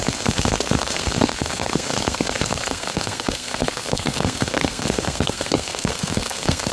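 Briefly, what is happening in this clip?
Steady rain in a forest, with many separate drops striking close by over a constant hiss of rain.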